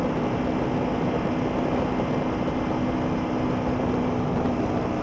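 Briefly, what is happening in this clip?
2006 Ducati Paul Smart 1000 LE's air-cooled L-twin engine running hard at high speed, mixed with wind and road noise. Its pitch holds steady.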